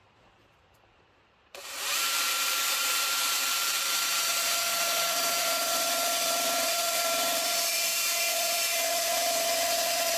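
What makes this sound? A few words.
chainsaw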